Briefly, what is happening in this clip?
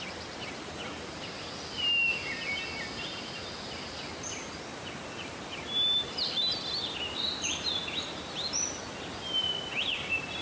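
Birds chirping and calling in short, scattered calls over a faint steady outdoor background hiss.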